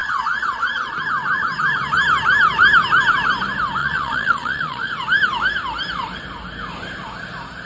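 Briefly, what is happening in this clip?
London Fire Brigade fire engine sirens on a fast yelp, several overlapping.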